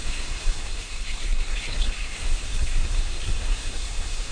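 Outdoor ambience: a steady low rumble with a few short bird chirps about one and a half seconds in.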